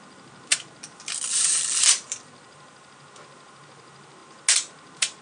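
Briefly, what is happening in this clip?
Hasselblad 903SWC medium-format camera being operated by hand: a series of sharp mechanical clicks.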